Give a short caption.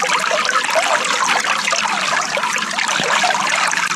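Shallow forest stream flowing over a stony bed: a steady trickle with many small splashes, unchanging throughout.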